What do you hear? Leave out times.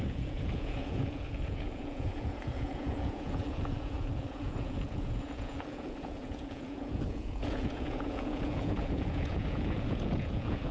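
Wind rushing and buffeting over a mountain biker's action-camera microphone while riding the trail, with a steady low hum underneath.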